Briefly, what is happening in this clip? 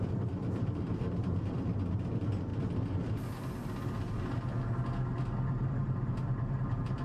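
V36 diesel locomotive running steadily under way, its engine drone heard from the cab with wheels clicking over the rails.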